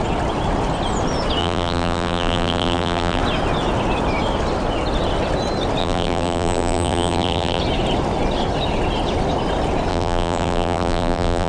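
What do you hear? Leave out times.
Steady wind and road noise from travelling along the road, with scattered short high chirps above it.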